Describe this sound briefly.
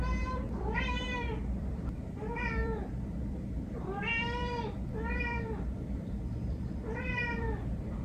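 Domestic cat meowing repeatedly, about nine short calls that each rise and fall in pitch.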